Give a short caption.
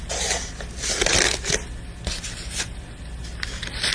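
Plastic bag and cardboard packing pieces rustling and crinkling as they are handled.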